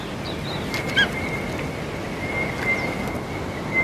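A bird gives two short arched calls about a second apart, with fainter chirps, over a steady outdoor hiss. A thin steady high tone comes in about a second in and holds.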